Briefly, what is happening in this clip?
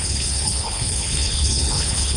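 Forest ambience: a steady high insect drone.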